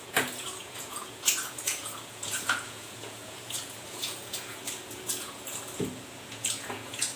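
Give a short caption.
Close, wet eating sounds: chewing and lip-smacking on roast pork leg.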